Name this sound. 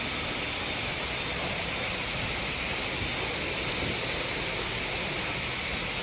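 hiss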